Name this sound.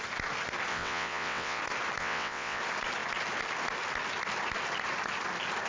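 applause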